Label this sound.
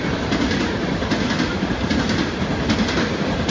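train horn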